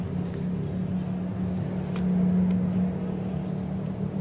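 A steady low motor hum, like an engine running, with a few faint clicks over it.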